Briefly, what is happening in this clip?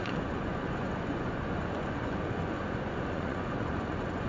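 Steady hiss of traffic on a wet, slushy road.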